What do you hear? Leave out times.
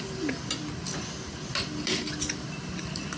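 Spoon and forks clinking and scraping on plates of fried rice: a few sharp taps spread out.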